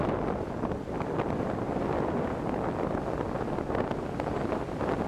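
Wind buffeting the microphone of a camera on a moving electric scooter: a steady rushing noise with no engine note.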